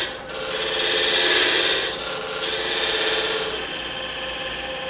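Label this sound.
wood lathe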